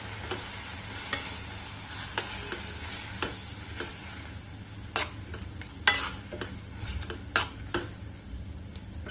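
Steel spoon stirring sliced onion, capsicum and tomato purée in a non-stick kadhai, with scattered clicks and scrapes of the spoon against the pan over a faint sizzle of the vegetables frying.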